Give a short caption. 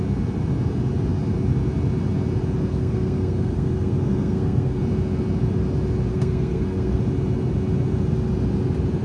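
Cabin noise of an Embraer E190 airliner in flight: a steady low rumble of its turbofan engines and rushing air, with a constant hum riding on top.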